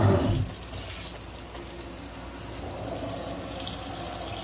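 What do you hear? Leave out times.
Tap water running into a stainless steel sink, rinsing soap foam down the drain.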